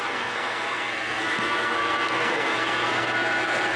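YUWE L1440 manual lathe's spindle and headstock gearing running at 460 rpm without cutting, just after start-up: a steady machine whine of several tones over a hum, growing a little louder about two seconds in.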